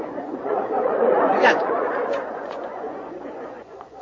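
Studio audience laughing, a dense crowd laugh that swells about a second in and dies away toward the end.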